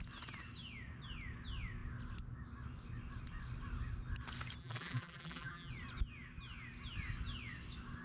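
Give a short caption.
Several backyard songbirds calling and singing together.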